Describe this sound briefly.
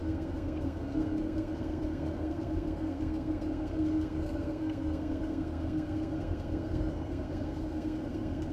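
Waste oil furnace burning at high heat, a continuous low rumble and hum from its burner, with a few faint ticks now and then.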